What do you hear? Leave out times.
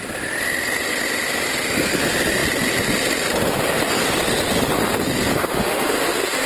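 Steady, loud rushing of wind over the microphone of a camera moving fast just above the road, mixed with road noise.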